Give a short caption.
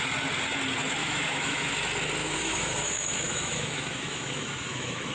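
Log-laden Mitsubishi Fuso light truck driving slowly past, its diesel engine running steadily under load with road noise from the rough surface.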